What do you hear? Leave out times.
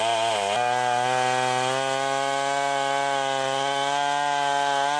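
Stihl 070 two-stroke chainsaw ripping a log of ulin (Borneo ironwood) lengthwise at full throttle. The engine note sags and recovers again and again as the bar takes the load in the hard wood.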